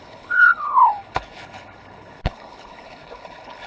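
Steady rush of a shallow river flowing over rocks around a sluice box. A single loud whistle-like note falls in pitch about half a second in, and two sharp clicks follow about a second apart.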